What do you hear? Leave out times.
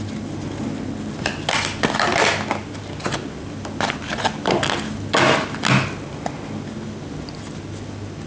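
Oracle cards being picked up from a spread on a cloth and handled into a stack.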